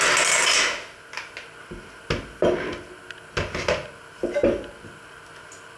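Electric hand mixer with dough hooks kneading dough in a stainless steel bowl, switched off about half a second in. Then a series of short knocks and clunks as the bowl, the mixer and the dough are handled, the loudest about two and a half seconds in.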